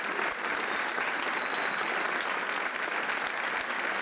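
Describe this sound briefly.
Theatre audience applauding steadily: dense, continuous clapping for a ballet solo's curtain bow.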